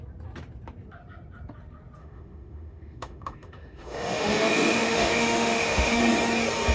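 A handheld vacuum cleaner switches on about four seconds in, its motor rising quickly to a steady whine over a loud rush of air. Before that there are faint clicks and knocks of small objects being handled and set down.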